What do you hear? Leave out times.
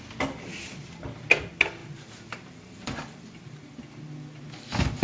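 Wooden broom-winding machine in use as broom corn is wound and wired tight onto a broom handle: irregular knocks, clicks and creaks from the machine and the dry straw.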